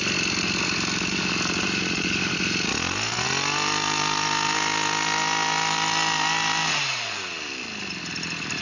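Tanaka 23cc two-stroke brush cutter engine idling, revved up about two and a half seconds in and held at high revs for about three seconds, then dropping back to idle.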